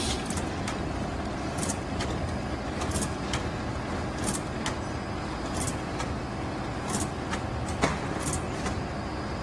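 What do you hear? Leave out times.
A cling film roll cartoning machine running, with a steady mechanical clatter.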